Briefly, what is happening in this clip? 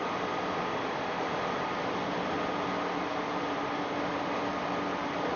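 JR Kyushu 813 series electric train running at speed, heard from inside the driver's cab: a steady rumble of the train on the rails with a few held tones over it.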